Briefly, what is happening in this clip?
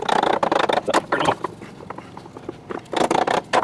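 Trigger bar clamps being ratcheted tight in several bursts of rapid clicks, pressing a new ball bearing onto an electric motor's rotor shaft.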